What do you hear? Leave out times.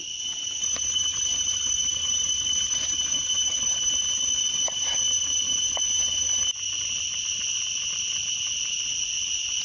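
Insects droning steadily in a high pitch, one tone with a fainter, higher one above it, dipping and rising in loudness a few times, with a few faint clicks.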